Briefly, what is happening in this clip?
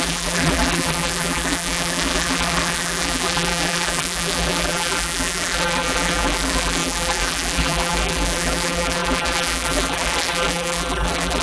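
Pressure-washing equipment running steadily: an engine's drone under an even hiss of high-pressure water spray on a stone wall.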